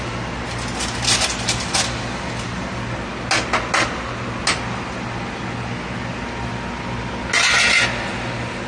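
Metal baking pan clinking and knocking on the stovetop as roasted squash pieces are moved about in it: a few light clicks, two sharp clinks about three and a half seconds in, and a short loudest clatter about seven and a half seconds in.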